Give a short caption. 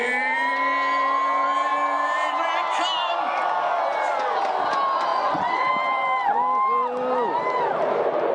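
Crowd whooping and cheering.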